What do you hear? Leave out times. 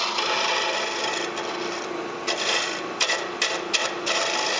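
Sandpaper held against a wooden spindle spinning on a wood lathe at about 1500 RPM: a steady rasping hiss over the lathe's steady motor hum.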